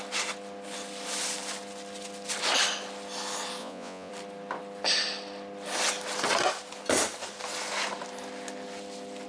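Scraping, rubbing and clunks of a tight toothed rubber timing belt being forced by hand over a Volvo 940's camshaft pulley, with one sharp knock about two-thirds of the way through.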